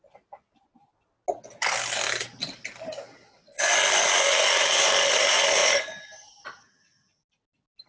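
Rustling noise close up on a microphone: a shorter burst about one and a half seconds in, then a louder, steady rustle lasting about two seconds from about three and a half seconds in.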